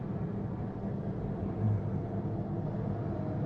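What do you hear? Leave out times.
Steady low rumbling background noise, even throughout with no distinct events.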